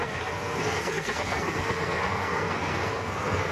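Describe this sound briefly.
A passenger train hauled by an electric locomotive passes close by at speed: a loud, steady rush of steel wheels on rail with repeated clacks over the rail joints.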